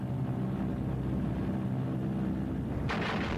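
Piston engines of bombers in flight, droning steadily. About three seconds in, a sudden dense crackle of rapid anti-aircraft gunfire breaks in over the drone.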